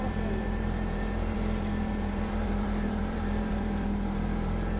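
TGB Blade 550 ATV's single-cylinder engine running at steady speed while riding, a constant even drone with no change in revs.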